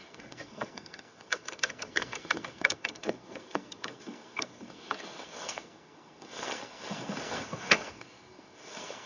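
A one-handed trigger bar clamp being ratcheted tight on a tractor cab's metal cross member: a run of sharp, irregular clicks, then a couple of brief handling sounds near the end.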